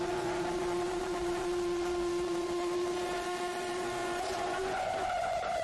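Conch shell (shankha) blown in one long, loud, steady note; about four and a half seconds in it breaks up to a note an octave higher and carries on.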